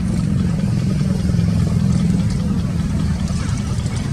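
A steady low rumble, even and unbroken throughout, with faint short chirps higher up near the end.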